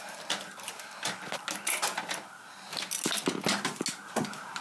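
Irregular clicks and knocks of handling noise as a handheld phone camera is carried and bumped about, with a quick run of them a little past halfway.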